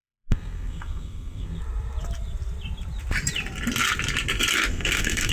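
A brief gap of dead silence, then faint bird chirps over a low hum. From about halfway there is a run of quick clicks and rattles: a knife cutting small chillies over a steel bowl, with pieces dropping in.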